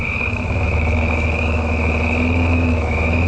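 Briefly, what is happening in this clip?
Toyota Land Cruiser FZJ80's supercharged straight-six running low as the truck creeps slowly through mud, under a steady chorus of frogs calling in repeated short trills.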